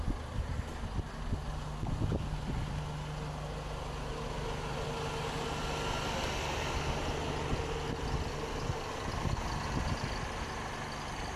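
Motorcycle engine running steadily, with wind rushing over the microphone.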